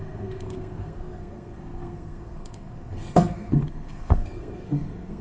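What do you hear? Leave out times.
A few scattered clicks of a computer keyboard and mouse as a time value is typed in and a tab is clicked.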